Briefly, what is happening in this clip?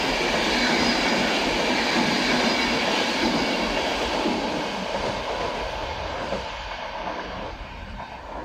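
Polish EP09 electric locomotive hauling a rake of Intercity passenger coaches through the station, with the steady rumble of wheels on rail as the coaches go by.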